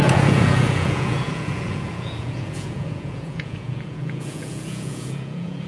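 A vehicle engine running, loudest about half a second to half a second in and then fading away, with a few light clicks partway through.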